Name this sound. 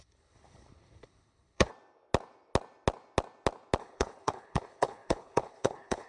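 pistol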